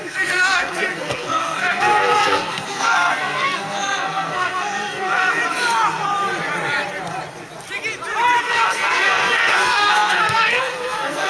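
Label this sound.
crowd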